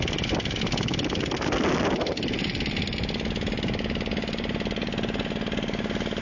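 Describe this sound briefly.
Inboard engine of a wooden lake boat running steadily under way, under a constant rushing noise.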